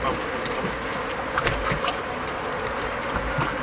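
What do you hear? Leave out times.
A steady buzzing hum, with scattered light clicks and knocks over it.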